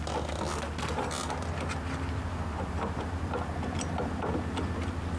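Scattered light clicks and taps of a nut and the generator pulley being handled by hand on an air-cooled VW Beetle engine, with a faint low hum underneath.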